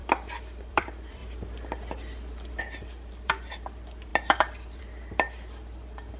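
Wooden spoon knocking and scraping against a stainless steel saucepan as thick cooked oatmeal is scooped out into a bowl: scattered sharp knocks, with a quick cluster of them a little past halfway.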